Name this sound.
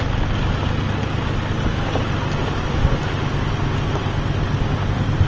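truck engine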